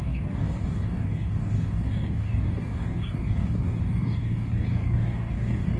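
Steady low hum of an idling engine, with a few faint high chirps over it.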